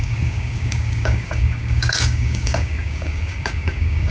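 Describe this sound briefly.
Sharp clicks and light knocks at irregular intervals.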